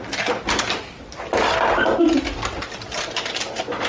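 Packets and small items rustling and clicking as they are handled and packed into a bag, with a louder clatter about one and a half seconds in.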